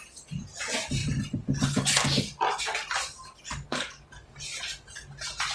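Paper pages of a thick document rustling as they are flipped over one after another. Pen strokes on paper come in between as each page is signed.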